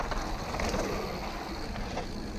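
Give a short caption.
Mountain bike riding fast down a dirt trail: tyres rolling and crunching over the packed dirt with the bike rattling, under heavy wind buffeting on the microphone that rises and falls with a few brief lulls.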